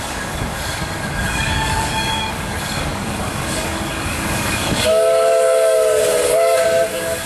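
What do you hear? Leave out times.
Steam tram locomotive rumbling along the track as it pulls its coaches out.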